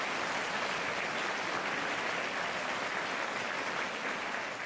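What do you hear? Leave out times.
Large audience applauding.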